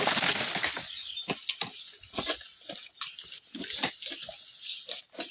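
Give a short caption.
Oil palm fronds rustling, cracking and tearing as a long-pole harvesting sickle (egrek) is pulled through them to cut them, in repeated irregular bursts.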